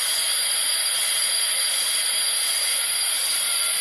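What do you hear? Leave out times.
Steady loud hiss of compressed air venting from a GE 50-ton locomotive's automatic brake valve during a service brake application, as brake pipe pressure is drawn down.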